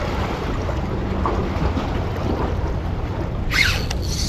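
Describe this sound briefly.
Seaside ambience: a steady low rumble of light wind on the microphone with water washing against the jetty rocks.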